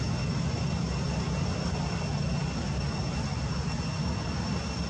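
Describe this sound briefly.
Steady outdoor background noise: a low, even rumble with a continuous high-pitched whine over it.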